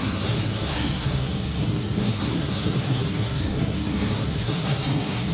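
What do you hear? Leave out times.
Fishing boat's engine running at a steady pace, with a constant rushing hiss over it.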